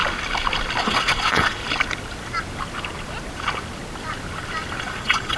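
A large fish splashing as it hits the pond water, then water sloshing around a net, with one sharp slap about a second in that is the loudest sound.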